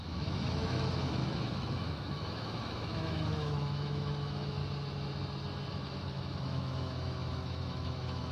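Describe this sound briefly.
Toyota Land Cruiser 90 engine pulling the truck slowly up a rutted dirt slope at low revs.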